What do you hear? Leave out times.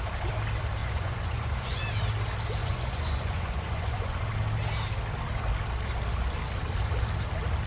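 Steady outdoor rushing ambience, like running water or wind.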